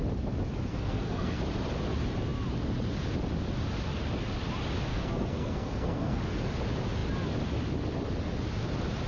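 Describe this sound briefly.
Wind buffeting the microphone with a steady low rumble, over waves washing onto a beach.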